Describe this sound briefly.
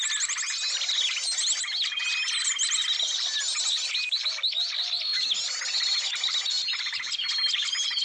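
Small-bird lure call (suara pikat) of many small songbirds, prinias and white-eyes among them, calling at once. It is a dense, unbroken chatter of fast chirps and trills.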